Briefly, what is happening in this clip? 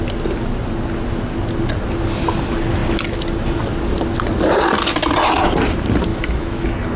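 Handling noise on a tabletop: a plastic bag of cereal crinkling as it is set down.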